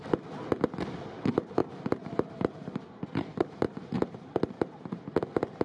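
Fireworks display: a rapid, irregular series of sharp bangs from aerial shells bursting, several a second, over a steady hiss.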